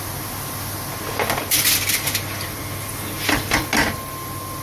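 Hot oil sizzling steadily as small dough balls deep-fry in a pan, with several sharp clinks and knocks of the skimmer against the pan and tray: a quick run of them early, then two more near the end.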